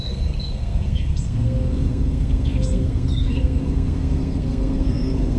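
Small birds chirping in short calls and a brief trill over a steady low outdoor rumble. From about two seconds in, a distant motor's steady hum joins.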